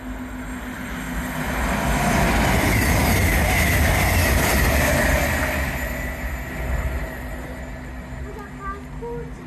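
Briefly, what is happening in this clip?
Express passenger trains running through a station at speed, one after another: each passes as a loud rush of wheel and rail noise that swells and fades.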